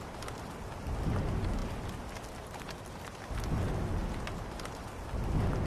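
Steady rain with scattered drop ticks, under low rolls of thunder that swell and fade about every two seconds.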